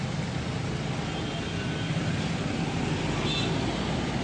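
Steady engine rumble and road noise of a slow-moving convoy of cars, with a brief high-pitched note about three and a half seconds in.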